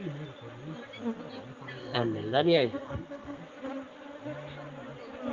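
A colony of Asian honey bees (Apis cerana indica) buzzing around an opened wall hive, a continuous drone that wavers up and down in pitch. About halfway through, one louder buzz rises and falls in pitch.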